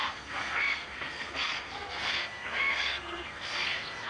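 A nesting colony of waterbirds, black-headed gulls and terns among them, calling. Many short, harsh cries overlap one another continuously.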